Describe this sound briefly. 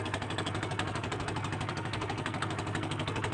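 A boat's engine running steadily at constant speed, with a rapid, even beat.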